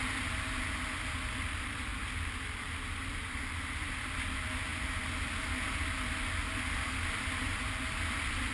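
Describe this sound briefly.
Wind rushing over a camera riding on a flying Hawk Sky RC plane, mixed with its electric motor and propeller running. The rush swells and eases slowly.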